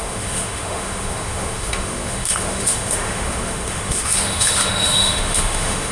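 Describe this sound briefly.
Close-up eating sounds: chewing pea pulao with the mouth closed, and fingers mixing and squishing the rice with gravy on a steel plate, with scattered small wet clicks and smacks.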